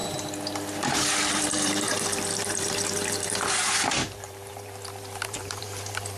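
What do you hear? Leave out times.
Panasonic front-loading washing machine running with water swishing in the turning drum, a steady motor whine and a pulsing beat.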